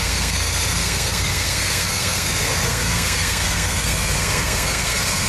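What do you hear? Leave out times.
Pressure washer running continuously: a steady low engine rumble with an even hiss of water spray over it.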